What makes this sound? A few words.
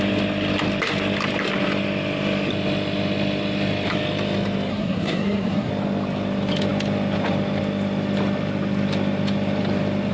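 boat engine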